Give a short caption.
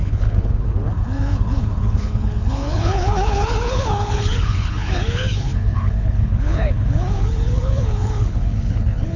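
Electric RC truck's motor whining, its pitch rising and falling in quick glides as it is driven around the dirt track.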